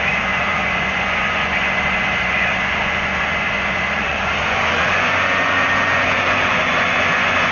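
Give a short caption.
Hyundai R210W-9S wheeled excavator's diesel engine running under load as the machine drives itself up ramps onto a low-bed trailer.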